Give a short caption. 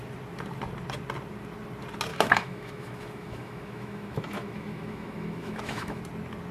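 Plastic and foil packaging crinkling as it is handled and pulled off a photobook, with scattered sharp crackles.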